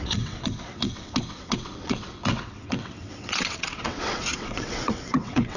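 Steel pry bar jabbed again and again into a rotted cedar fascia board: sharp wooden knocks about three a second, a short rougher splintering patch about three and a half seconds in, then a few more knocks.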